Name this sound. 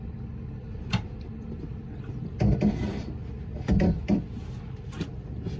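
boat gear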